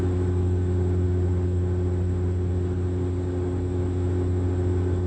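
Cabin drone of a Bombardier Q400 turboprop airliner's engine and six-bladed propeller in the climb, heard inside the cabin beside the propeller: a steady low hum with several fixed tones and a thin high whine.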